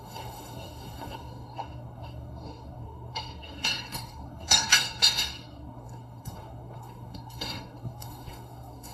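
Eating sounds at a dinner table: small mouth and tableware noises, with a cluster of short crackling, smacking sounds in the middle, three of them loudest, over a steady low hum.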